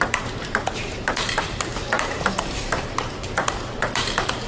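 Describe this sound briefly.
A fast table tennis rally.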